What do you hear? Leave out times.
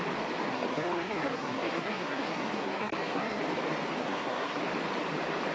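A small rocky stream running steadily over stones in a shallow riffle, a tributary of the West Branch Delaware.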